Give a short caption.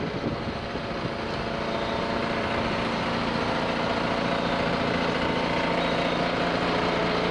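Medium-duty flatbed truck's engine running as the truck drives around and pulls away, its note climbing and dropping in steps as it goes through the gears.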